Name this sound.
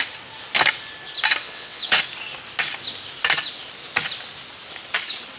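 chopping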